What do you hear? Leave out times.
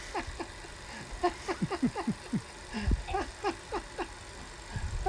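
Several bursts of laughter, each a quick run of 'ha' sounds that fall in pitch, with low wind rumble on the microphone.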